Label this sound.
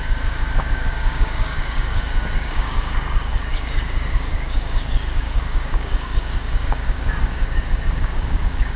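pulsing rumble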